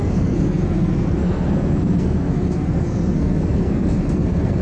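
Steady low rumble of a jet airliner's cabin in flight: engine and airflow noise heard from a passenger seat.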